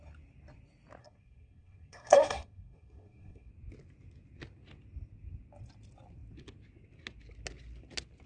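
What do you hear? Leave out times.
Metal camping cook pot clattering.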